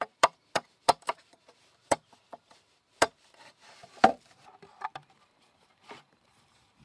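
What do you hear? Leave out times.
Wooden club knocking on the back of a machete blade to drive it through a green bamboo pole and split it lengthwise.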